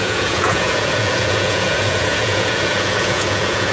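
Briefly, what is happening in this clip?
A steady mechanical hum with a few short knocks.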